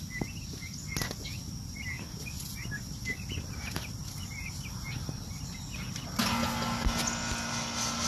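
Young Heritage Bronze turkeys (poults) peeping softly, a run of short high calls. About six seconds in, a steady low hum and hiss starts, and a sharp knock comes a moment later.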